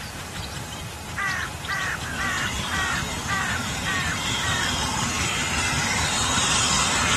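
A crow cawing about seven times in quick succession, starting about a second in. Under it, the distant noise of an approaching steam train grows steadily louder and is loudest near the end.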